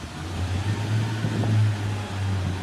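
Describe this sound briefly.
Diesel train's engine running and revving.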